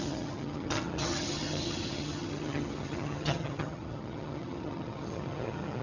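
Passenger cabin of a Walt Disney World transit vehicle, a bus or the monorail, with a steady running hum. Short bursts of air hiss come between about half a second and one and a half seconds in, and a sharp clack about three seconds in. Near the end a rising whine starts as the vehicle speeds up.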